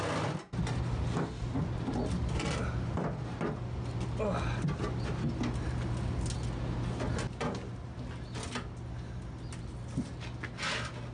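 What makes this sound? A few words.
reciprocating saw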